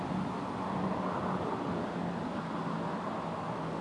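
Water pouring over a low dam waterfall: a steady, even rush of falling water.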